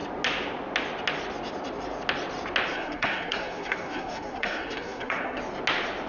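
Chalk writing on a chalkboard: about a dozen sharp taps as the chalk strikes the board, some followed by short scratchy strokes.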